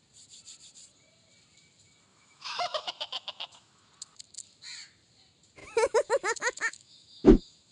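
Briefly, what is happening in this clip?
Birds calling in rapid chattering bouts.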